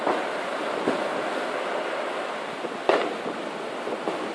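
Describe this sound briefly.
Distant New Year fireworks going off in a scattered series of sharp bangs and pops.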